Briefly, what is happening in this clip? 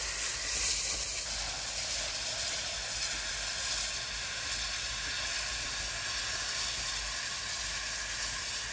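Steam locomotive working a passenger train, with a loud, steady hiss of steam throughout.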